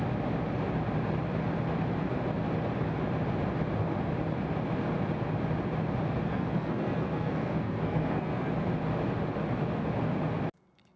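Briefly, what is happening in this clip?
Steady road and engine noise inside a moving car, an even drone with a low hum.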